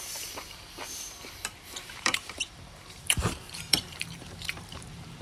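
Close-up eating sounds: chewing a mouthful of goat soup and noodles, with several sharp clicks and knocks of chopsticks and a spoon against the plate and bowl, the loudest between two and four seconds in.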